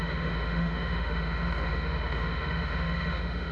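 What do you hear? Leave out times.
1983 Honda GL1100 Gold Wing's flat-four engine running steadily at road speed, heard with mechanical noise from the bike.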